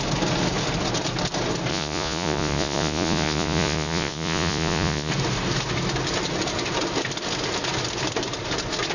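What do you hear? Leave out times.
Heavy rain beating steadily on a vehicle, heard from inside, during a tornado-producing thunderstorm.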